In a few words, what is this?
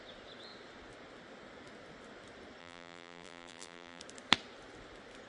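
ambient noise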